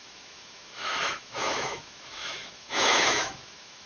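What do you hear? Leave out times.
A man's forceful exhales while straining to flex his muscles: four breathy blows, the last the longest and loudest.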